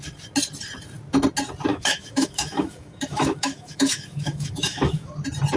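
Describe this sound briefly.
Perforated steel ladle stirring puffed rice in a stainless steel pan.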